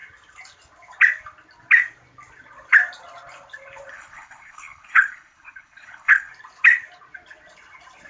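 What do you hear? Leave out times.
Yellow-vented bulbul giving short, sharp call notes, about eight of them at uneven intervals.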